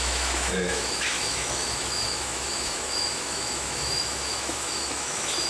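A cricket chirping steadily, a short high chirp about twice a second.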